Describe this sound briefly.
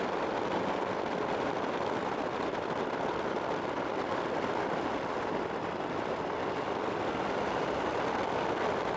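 Wind rushing over the microphone of a camera on a moving motorcycle, mixed with the bike's engine and tyre noise.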